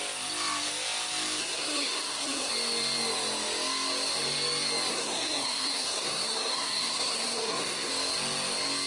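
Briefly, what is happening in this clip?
Eastwood Contour SCT surface conditioning tool running at full speed, its abrasive drum grinding paint off a car's steel trunk lid. The motor's steady whine wavers in pitch as the drum is pressed and moved over the panel.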